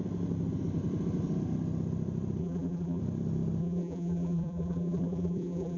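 Single-cylinder engine of a 125cc-spec Honda Beat scooter running through a Tsukigi VND aftermarket exhaust on a rich ('wet') ECU map. It holds a steady raised idle, then is revved in short blips a little past halfway and twice more near the end, the pitch rising and falling with each.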